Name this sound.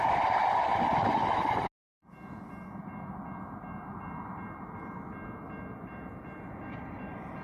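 train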